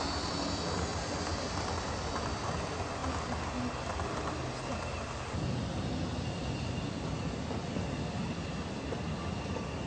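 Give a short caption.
Model trains running on a large layout.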